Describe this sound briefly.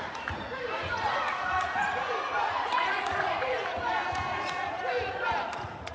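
A basketball being dribbled on a hardwood gym floor during live play, with sneakers squeaking on the court and players and spectators calling out in the hall.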